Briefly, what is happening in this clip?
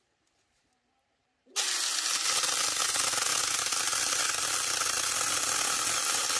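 AUSHEN 4-inch mini cordless electric chainsaw running and cutting into a dry log, a steady motor and chain noise.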